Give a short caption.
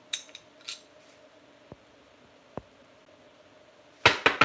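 Small clicks and taps of a die-cast model truck cab and its plastic parts being handled and worked apart.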